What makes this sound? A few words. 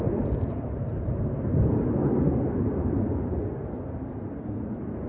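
jet aircraft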